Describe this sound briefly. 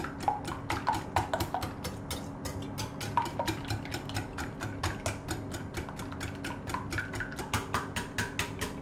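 Wire balloon whisk beating eggs in a glass bowl.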